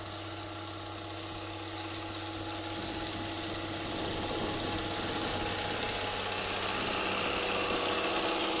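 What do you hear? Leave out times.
John Deere 7720 tractor's six-cylinder diesel engine running steadily as it pulls a precision planter with a front seedbed cultivator over tilled ground, growing louder as it comes close.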